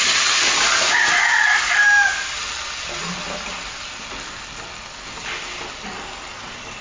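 Hot tempering oil in an aluminium kadai sizzling loudly as a watery ground toor dal and coconut paste is poured in, the sizzle dying down steadily from about two and a half seconds in as the pan fills. A rooster crows once in the background, about a second in.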